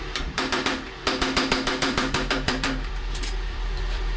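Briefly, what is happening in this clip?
Light metal-on-metal hammer taps on a tool set against a push flush valve's cartridge, to free a cartridge that a box spanner would not turn. A few scattered taps come first.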